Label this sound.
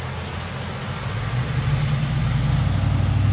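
engine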